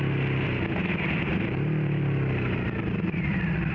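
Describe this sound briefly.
Harley-Davidson V-Rod's V-twin engine running at road speed, heard from the rider's seat over wind rush.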